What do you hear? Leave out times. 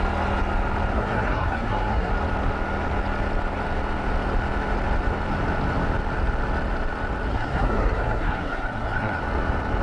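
Motorcycle engine accelerating.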